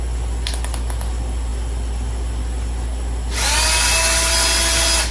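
Handheld cordless drill: a few sharp clicks, then the motor spins up with a short rising whine, runs steadily for under two seconds and stops. A steady low hum runs underneath.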